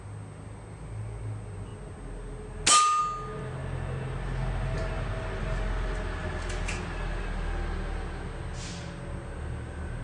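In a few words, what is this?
steel bowl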